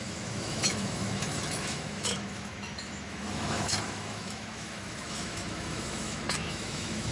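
Metal clutch parts of a scooter-type centrifugal clutch (clutch shoes and clutch bell) clinking as they are handled: four short, sharp clinks spread a second or two apart, over a steady low hum.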